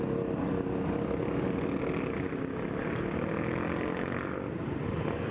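Motorcycle engines running steadily at cruising speed, heard from the rider's own bike with other motorcycles of the group riding close alongside.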